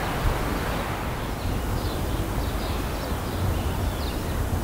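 Outdoor garden ambience: a steady low rumble with a few faint, short bird chirps scattered through it.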